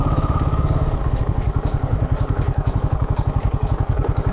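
Royal Enfield Himalayan 450's single-cylinder engine running at low revs with an even beat of firing pulses, easing down to idle as the bike comes to a stop.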